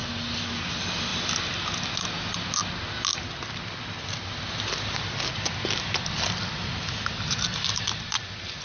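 Raw cauliflower being chewed and bitten: scattered crisp crunches and crackles, a few at first and then a quicker run of them a few seconds later.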